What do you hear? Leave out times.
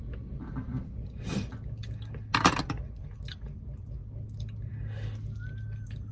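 Close-up chewing and wet mouth sounds of someone eating rice and vinegar-stewed tilapia, with a few sharp clicks.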